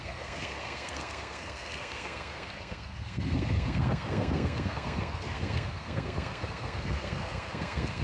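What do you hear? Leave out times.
Small waves lapping steadily on a pebble lakeshore.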